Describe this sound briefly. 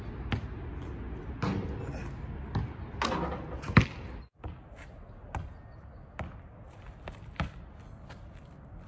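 A basketball being dribbled on an asphalt court.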